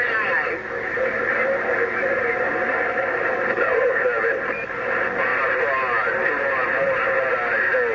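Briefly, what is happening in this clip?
Received audio from a President HR2510 radio tuned to 27.085 MHz: a crowded wash of distant stations talking over one another, garbled.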